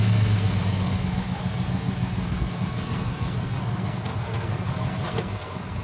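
Chevrolet Silverado pickup truck's engine idling as a steady low hum, growing gradually fainter.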